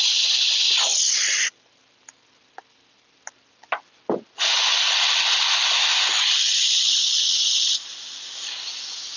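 Airbrush spraying paint onto canvas: a steady hiss for about two seconds, a few light clicks, then a longer burst of hiss of about three seconds that drops to a fainter hiss about seven and a half seconds in.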